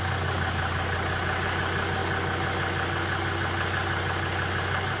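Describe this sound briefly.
Volvo V70 D5's 2.4-litre five-cylinder turbodiesel idling steadily, with the note dipping slightly a few times.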